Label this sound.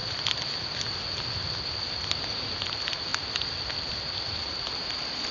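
grater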